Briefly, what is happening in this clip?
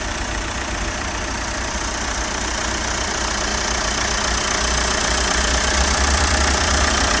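Renault Kangoo II's K9K 1.5 dCi four-cylinder common-rail diesel (Delphi injection) idling steadily; the engine is in good working order.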